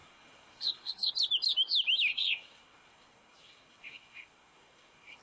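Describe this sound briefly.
Male house finch singing.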